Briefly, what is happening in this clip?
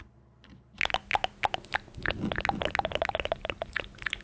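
Typing on a backlit computer keyboard close to the microphone.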